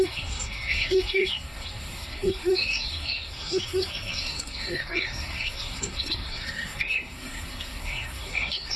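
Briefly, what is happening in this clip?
Forest birds chirping and whistling, many short calls overlapping.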